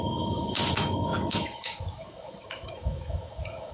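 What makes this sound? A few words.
metal quenching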